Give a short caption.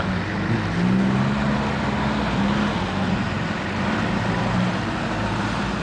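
Land Rover Series long-wheelbase station wagon's engine revving up and down as it crawls over a muddy off-road track.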